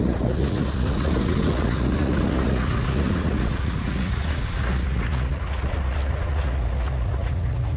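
Wind rumbling on the microphone, then a motor vehicle's engine hum that grows steady and stronger over the last few seconds.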